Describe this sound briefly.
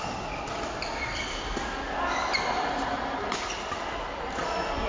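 Badminton rackets striking the shuttlecock during doubles rallies: many sharp strikes at irregular intervals, echoing in a large sports hall, with background voices.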